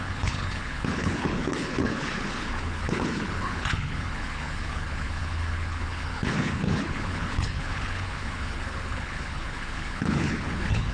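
Aerial firework shells bursting in an irregular series of sharp bangs. They come in clusters early on, around the middle and again near the end, over a steady background rumble.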